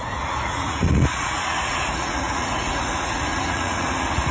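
Electric heat gun running, a steady rush of hot air blown onto a laptop MXM graphics card's GPU chip to reflow its solder. A short low thump about a second in.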